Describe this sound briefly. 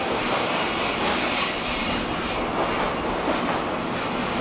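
JR East E001 series TRAIN SUITE Shiki-shima pulling slowly into a station platform, with a steady rail running noise and repeated brief high-pitched squeals from its wheels as it comes to a halt.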